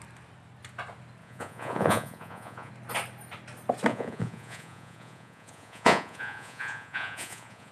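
Two kittens play-fighting on a mat, with scuffling and several sharp knocks, the loudest about two seconds and six seconds in.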